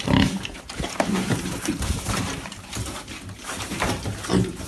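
Young pigs grunting, several short grunts spread through, over the scuffle of the animals moving.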